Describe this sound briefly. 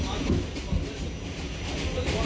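New York City Subway R46 car in motion, heard from inside the car: a loud, steady rumble of the wheels on the track.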